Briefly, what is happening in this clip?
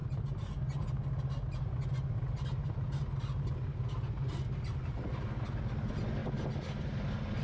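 Polaris RZR side-by-side's engine running steadily while driving on a rough trail, with many short knocks and rattles over the engine note.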